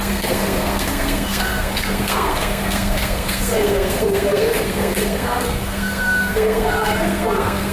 Taipei, Taiwan - At MRT stations
31 October 2012, ~21:00